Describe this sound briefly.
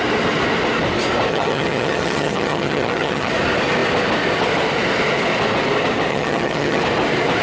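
A JR West Special Rapid Service electric train pulling out of the station.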